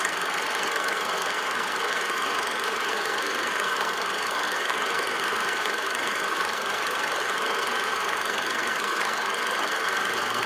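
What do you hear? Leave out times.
A film projector running: a steady mechanical rattle and whir with one constant tone over it.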